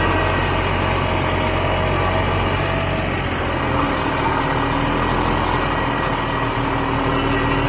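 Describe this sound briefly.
Vintage Ski-Doo snowmobile's two-stroke engine running under way at low speed, its pitch drifting slightly up and down.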